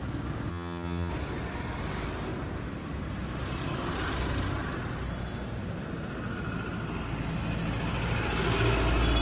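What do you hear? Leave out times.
Road traffic rumbling past close by.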